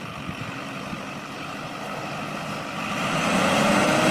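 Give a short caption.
Ford F-250 Super Duty pickup's engine running steadily as it drives.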